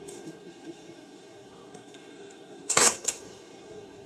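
Kitchen knife slicing through a firm tomato on a wooden cutting board, with one sharp knock of the blade on the board about three seconds in and a lighter one just after.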